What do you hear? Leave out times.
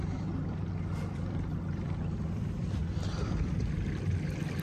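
Small boat's motor running steadily at a low, even pitch.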